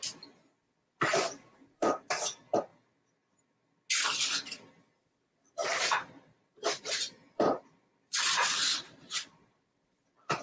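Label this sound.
ice cream scoop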